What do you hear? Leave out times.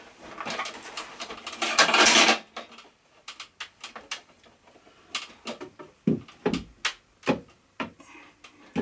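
A flat-screen TV being handled and set in place on its shelf.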